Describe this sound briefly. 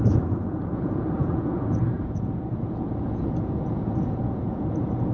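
Steady road and engine noise of a car cruising at highway speed, heard from inside the cabin.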